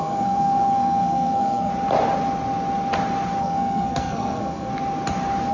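A machine running with a steady high whine over a low hum, with a sharp click about once a second; the loudest click comes a little over one and a half seconds in.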